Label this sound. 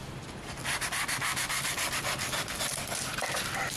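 knife cutting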